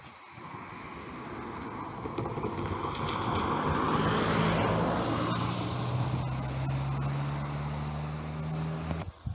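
A car drives past on wet asphalt, its tyre hiss swelling to a peak about three and a half to four and a half seconds in. A steady low engine hum carries on after it until the sound cuts off suddenly near the end.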